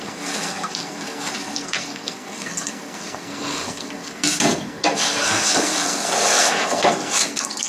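Whey dripping and splashing as a slotted plastic skimmer scoops cheese curds out of a pan of whey and tips them into a plastic cheese mould, with light knocks of the skimmer. It gets louder about four and a half seconds in, with the next scoop from the whey.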